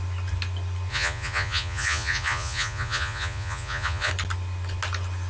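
Computer keyboard typing: scattered, irregular keystrokes, a few louder than the rest, over a steady low hum.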